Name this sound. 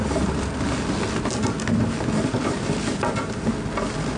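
fabric handling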